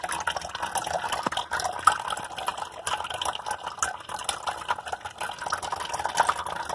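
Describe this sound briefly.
A thin stream of tap water running from a kitchen faucet into a stainless steel sink, splashing and pattering steadily.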